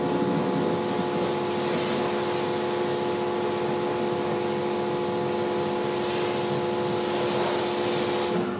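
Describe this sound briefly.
Pressure washer running with a steady machine whine while its lance sprays water against the car.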